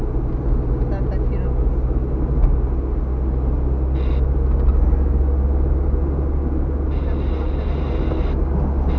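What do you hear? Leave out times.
Car engine and road noise heard inside the cabin while driving.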